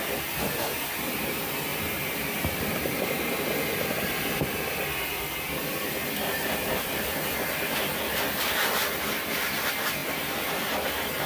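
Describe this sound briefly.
Pet grooming dryer blowing air over a dog's wet coat: a loud, steady rush of air with a motor hum underneath.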